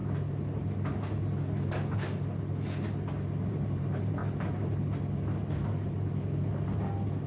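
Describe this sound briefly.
Indesit IDC8T3 condenser tumble dryer running mid-cycle: a steady motor and fan hum with irregular clicks and knocks scattered through it.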